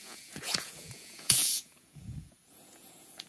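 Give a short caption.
Pressure tester clicking and knocking as it is pumped against a Mikuni carburetor's needle and seat.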